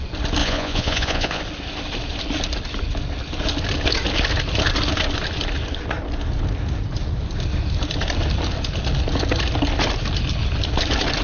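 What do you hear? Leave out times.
Polygon Siskiu T7 mountain bike ridden fast down a dirt trail: a loud rush of wind and tyre noise with rattles and knocks from the bike over rough ground.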